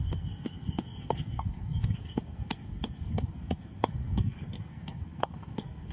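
Wooden pestle pounding chillies and garlic in a mortar, a steady run of knocks about three a second, each a dull thud with a sharp click.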